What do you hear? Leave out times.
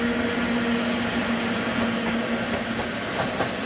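Electric-hauled passenger train of coaches passing close by, with a loud steady rumble.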